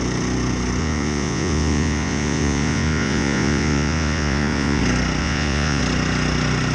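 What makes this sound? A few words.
kayak motor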